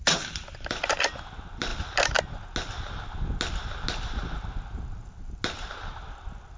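Sharp cracks of .22 rimfire gunfire over wind rumbling on the microphone, the loudest about a quarter second in, followed by a string of further cracks, some coming in quick clusters.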